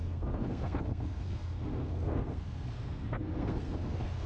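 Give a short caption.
Wind buffeting the microphone over the rush of spray and waves breaking along the hull of a 2021 Blue Wave 2800 Makaira running fast through choppy open sea, with frequent splashes.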